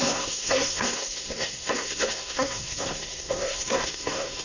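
Chopped garlic sizzling in hot oil in a nonstick frying pan, with a cooking spoon scraping and knocking against the pan again and again as it is stirred. This is the start of the sauté, with the garlic still pale.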